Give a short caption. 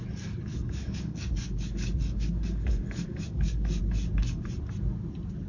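Paintbrush bristles stroking chalk paint across a flat painted pumpkin surface, a faint scratchy rubbing that goes on throughout.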